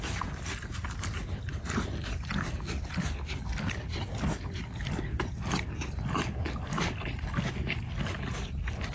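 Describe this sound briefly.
Horse eating grain feed with its muzzle in a rubber feed tub: irregular crunching and chewing clicks.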